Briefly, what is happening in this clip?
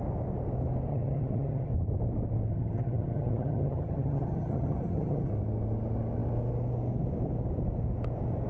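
Honda CB650F's inline-four engine running steadily under way, heard from the rider's seat, its pitch stepping down and back up a few times as the throttle changes, under a steady rush of wind noise.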